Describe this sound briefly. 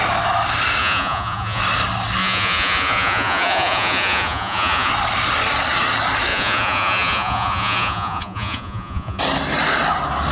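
1/8-scale electric buggy with a 1900 kV brushless motor on a Spektrum 130 A ESC, driving on concrete: motor and drivetrain whine with tyre noise, getting louder and quieter as it speeds up and slows down.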